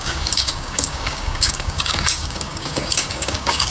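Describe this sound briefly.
Close-miked chewing and lip smacking as meat is bitten and gnawed off a bone: a string of irregular wet clicks and smacks.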